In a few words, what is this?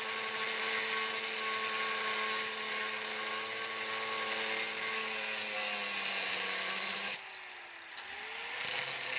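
angle grinder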